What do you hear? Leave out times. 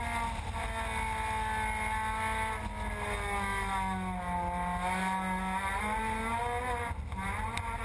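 Rallycross race car's engine heard from an onboard camera, its note rising and falling repeatedly as the car accelerates and lifts, over a steady low rumble.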